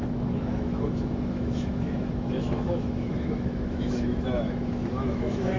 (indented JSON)
{
  "title": "Near Damascus Gate, Jerusalem - Jerusalem Light Rail near Damascus Gate",
  "date": "2015-03-25 12:00:00",
  "description": "Uploaded by Josef Sprinzak",
  "latitude": "31.78",
  "longitude": "35.23",
  "altitude": "765",
  "timezone": "Asia/Hebron"
}